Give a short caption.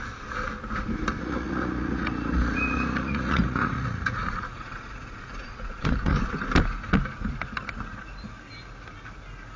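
Knocks, bumps and rubbing on a body-worn action camera's built-in microphone as the wearer moves about, over a steady background hum, with faint voices now and then.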